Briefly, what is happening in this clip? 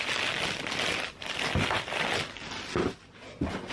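Thin clear plastic bags crinkling in repeated bursts as bottles are pulled out of them, with a few sharp knocks in between.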